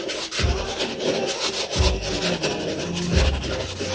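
A lump of natural clay is rubbed back and forth over damp sketchbook paper, making a faint scratchy scraping in repeated strokes. A few dull bumps come through the table as it is worked.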